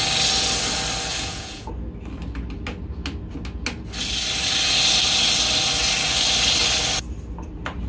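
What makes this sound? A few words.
sandpaper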